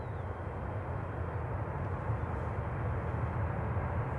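Jet airliner's engines heard from the runway side during the landing rollout, a steady low rumbling noise that grows slowly louder as the aircraft comes closer.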